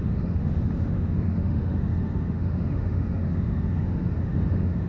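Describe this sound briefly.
Small motorcycle engine running steadily while riding, with a steady drone and road and wind noise.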